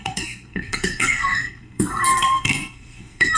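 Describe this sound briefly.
Cutlery clinking and scraping against ceramic plates while a fajita is served.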